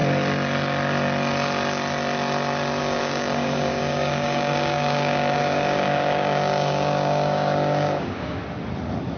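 Lifted mud truck's engine held at high, steady revs as it churns through the mud pit. About eight seconds in, the revs drop suddenly to a lower, rougher running.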